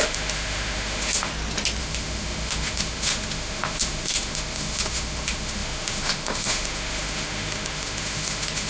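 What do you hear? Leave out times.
Foil wrapper of a chocolate surprise egg being crinkled and torn open by hand.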